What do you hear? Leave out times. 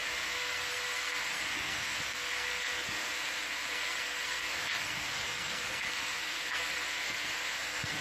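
Steady electrical hum and hiss of control-room equipment, with a few faint clicks scattered through it.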